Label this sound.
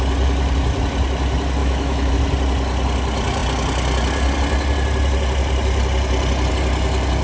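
truck engine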